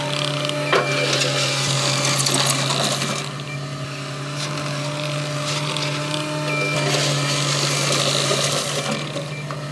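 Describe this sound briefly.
Caterpillar 259D compact track loader's diesel engine running steadily while its bucket pushes and spreads gravel, the scrape and rattle of stones swelling in several passes.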